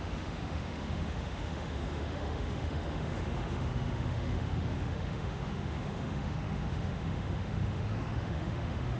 Recording of late night ambience in the suburbs, featuring distant cars, sirens, dogs and some wind through the trees.
This one feels ominous and vaguely unsafe, with a howling dog and distant revving car.
Recorded in Brisbane, Australia with a BP4025 microphone and ZOOM F6 floating-point recorder.